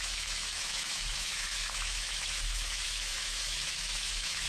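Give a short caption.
Food frying in a pan, sizzling steadily with a few faint pops.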